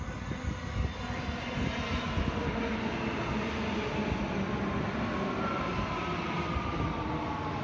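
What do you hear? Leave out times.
Suburban electric multiple-unit train running in along the platform, its traction motors whining and falling in pitch as it brakes, over a steady rumble of wheels on rail.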